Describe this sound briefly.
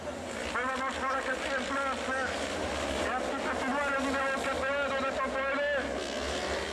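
Several autocross race cars racing on a dirt circuit, their engines rising and falling in pitch as they rev and shift. A commentator's voice over loudspeakers runs alongside the engines.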